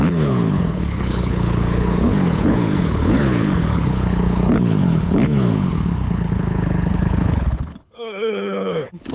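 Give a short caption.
Dirt bike engine revving up and dropping back again and again as it is ridden hard through the gears.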